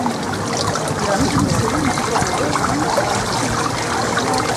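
Steady trickling of running water, with faint voices in the background.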